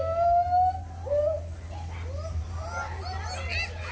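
Gibbons calling: a long hoot that climbs slowly in pitch and breaks off about a second in, then a short rising whoop, then a run of quick, rising whoops that climb higher near the end.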